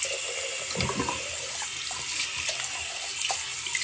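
Bathroom sink faucet running a steady stream of hot water into the basin, splashing over a hand held in the stream. A brief louder bump about a second in.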